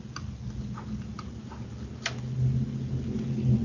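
A few faint, sharp, irregular clicks of a stylus tapping on a tablet screen while handwriting, over a low steady hum.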